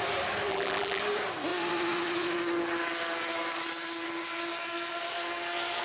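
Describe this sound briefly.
Honda RA272's 1.5-litre transverse V12 Formula One engine running at high revs as the car passes under full throttle, a steady high-pitched note.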